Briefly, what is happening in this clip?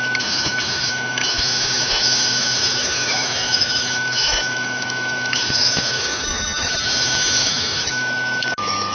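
Workshop sounds.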